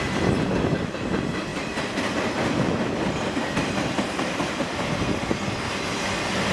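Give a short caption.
Freight train of autorack cars rolling past at speed: a steady rumble of steel wheels on rail, with repeated clicks as the wheels pass over rail joints.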